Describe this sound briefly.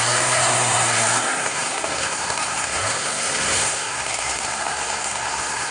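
Two-stroke chainsaw running at high revs while cutting into logs. Its engine note drops away several times and climbs back up as the throttle is eased and opened again.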